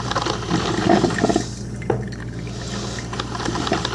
Sound effects > Objects / House appliances
Percolator (full run)
The full run of a percolator making 2 cups of coffee.
appliances, coffee, percolator, brewing, espresso